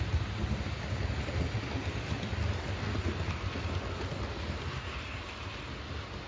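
H0-scale model train running along the track, a steady low rumble of the locomotive and its coaches rolling past, easing slightly near the end.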